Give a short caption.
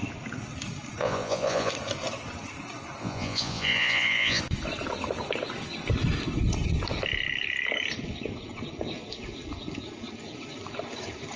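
Wet squelching and light clicks as raw fish steaks are laid in a metal pan of chili marinade and the marinade is spooned over them.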